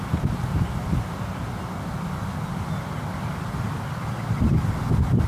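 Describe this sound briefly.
Wind buffeting an outdoor microphone: a steady low rumble that swells irregularly.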